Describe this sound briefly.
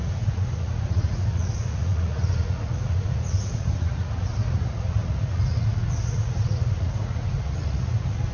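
Outdoor ambience.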